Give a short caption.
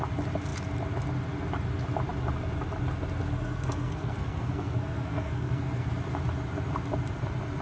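A pot of vegetable soup at a rolling boil, with faint bubbling pops and ticks over a steady low hum from the stove.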